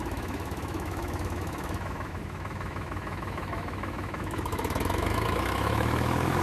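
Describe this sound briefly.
Sonalika Sikander DI 50 RX tractor's diesel engine running as it pulls a trolley loaded with soil.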